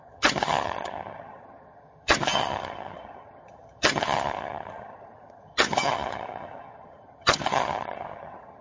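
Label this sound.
gunshot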